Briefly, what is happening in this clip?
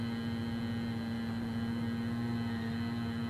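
A man humming the closing 'M' of a chanted Om with lips closed: one steady low note held without a break.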